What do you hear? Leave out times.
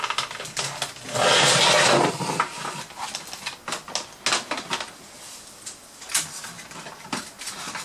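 Irregular plastic clicks, snaps and taps as a Toshiba Satellite Pro A300 laptop's plastic case is pried apart and handled with a plastic pry tool.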